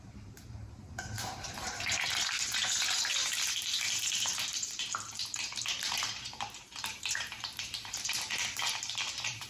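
Mustard seeds and dal sizzling and crackling in hot sesame oil in a steel kadai, with many small sharp pops: tempering, with the oil hot enough to make the seeds splutter. The crackling starts about a second in.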